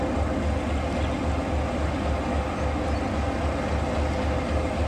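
Class 205 'Thumper' diesel-electric multiple unit's English Electric four-cylinder diesel engine idling with a steady, pulsing low throb.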